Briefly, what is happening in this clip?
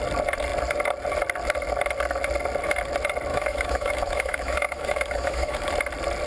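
Riding noise from a trail descent.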